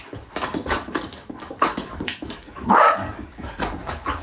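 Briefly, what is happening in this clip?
Excited dogs barking and whimpering as they play over plastic balls, with a few louder barks.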